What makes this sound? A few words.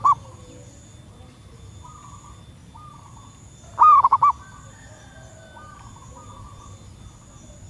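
zebra dove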